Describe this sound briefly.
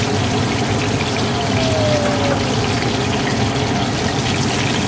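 Breaded yellow perch fillets frying in a pan of hot oil.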